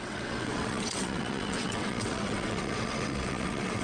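Car running and rolling slowly, heard from inside the cabin as a steady low rumble that grows a little louder in the first second. There is a faint click about a second in.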